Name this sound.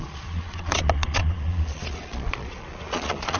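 plastic container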